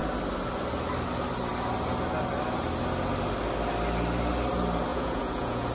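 Two tractor diesel engines, a Kubota and a New Holland 5501, running steadily while hitched back to back for a tug-of-war pull. A crowd's voices sound behind the engines.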